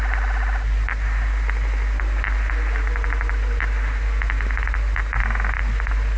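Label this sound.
clicks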